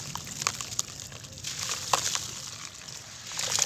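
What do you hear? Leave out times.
Hands crushing dry, gritty charcoal-and-cement crumbles so they fall into water.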